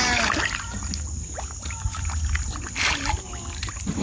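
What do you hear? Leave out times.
Feeding carp, tilapia and tambaqui splashing and slurping at the pond surface as they take floating pellets.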